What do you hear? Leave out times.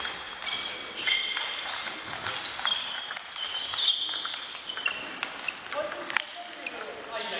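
Table tennis rallies in a large hall: the celluloid ball clicks repeatedly on the table and the bats, with many short high-pitched squeaks and the echo of the hall around them.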